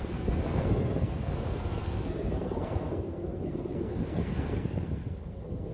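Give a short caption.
Small waves washing up and sliding back over a coarse coral-sand beach, swelling and ebbing a few times, with wind on the microphone.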